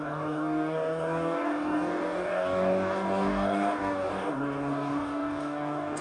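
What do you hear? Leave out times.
Rally car engine heard from inside the cabin, held at high revs under hard throttle.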